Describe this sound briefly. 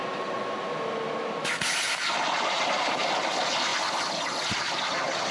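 CNC plasma cutting table.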